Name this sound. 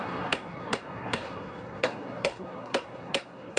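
hammer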